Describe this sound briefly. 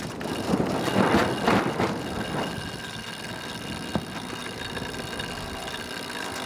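Wind on the microphone and rushing sea noise.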